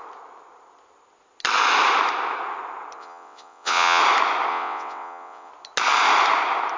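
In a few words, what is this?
revolver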